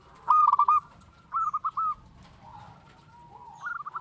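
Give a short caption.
Zebra dove (perkutut) cooing.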